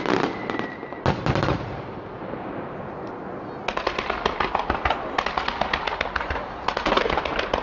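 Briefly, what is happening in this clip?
Star mine fireworks barrage: rapid volleys of shell bursts and crackle, with repeated falling whistles over them.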